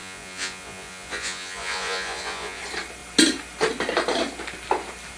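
Irregular knocks and clatters with some rattling, over a steady low hum. The loudest knock comes about three seconds in.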